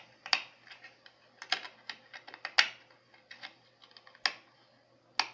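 Plastic DVD case being handled and shut: an irregular run of sharp clicks and taps, with a few much louder snaps among them.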